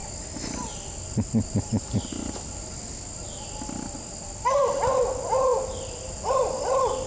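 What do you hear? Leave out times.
A beagle baying repeatedly in the distance.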